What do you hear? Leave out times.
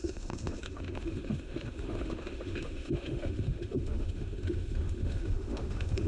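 Muffled rushing water noise heard through an underwater camera, with scattered sharp clicks.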